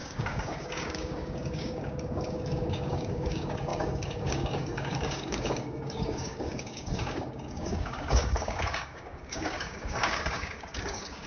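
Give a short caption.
Hino Blue Ribbon City Hybrid bus under way, heard from inside: a steady drivetrain hum over road noise and body rattles.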